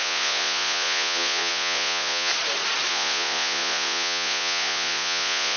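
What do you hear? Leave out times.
Steady hiss of rushing water, unchanging throughout, with faint voices beneath it.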